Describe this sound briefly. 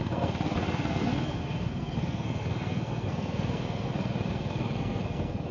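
Honda GB350's air-cooled single-cylinder engine running at a steady cruise, mixed with wind rushing over the microphone.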